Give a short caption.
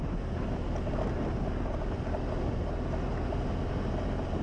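Motorcycle ridden fast on a sandy dirt track: engine running steadily under heavy wind buffeting on the camera microphone.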